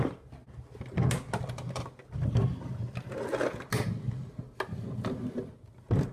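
Handling noise: about four sharp knocks and clatters, with rustling between them, as things are moved about on a wooden table.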